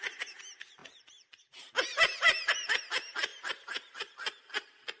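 A person laughing in a quick run of high-pitched giggles, starting about two seconds in.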